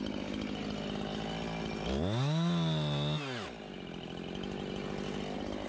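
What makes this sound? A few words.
chainsaw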